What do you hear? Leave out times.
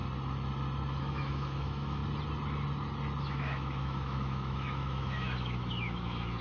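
Kubota tractor's diesel engine running steadily under load as it works a rotavator through a flooded paddy field, its pitch slowly rising and falling.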